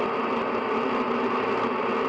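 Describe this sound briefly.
Bathroom exhaust fan running steadily: an even, unchanging whir of moving air with a low motor hum.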